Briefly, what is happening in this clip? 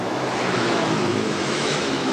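Racing motorcycles on a dirt flat track running at speed as they pass, a loud engine rasp whose pitch drifts slowly.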